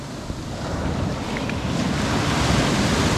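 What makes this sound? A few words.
ocean waves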